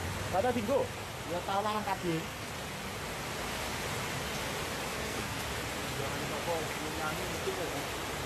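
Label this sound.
background noise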